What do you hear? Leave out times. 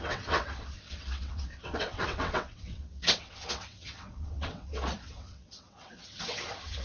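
Irregular clicks, taps and knocks of things being handled at a kitchen table, over a low rumble.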